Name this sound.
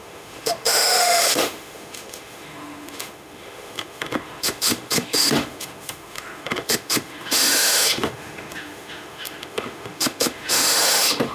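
cordless drill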